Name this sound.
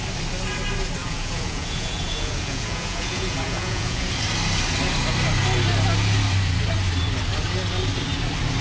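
ambient noise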